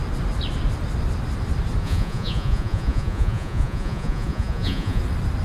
Surrounded by high-rise park, Bird calls
Taipei City, Taiwan